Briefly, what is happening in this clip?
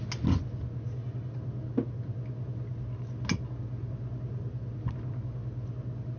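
Steady low hum with a few sharp clicks and knocks.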